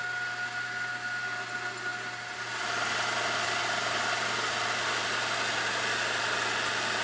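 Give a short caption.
Small metal lathe running with a steady motor hum while a tool turns down a metal shaft.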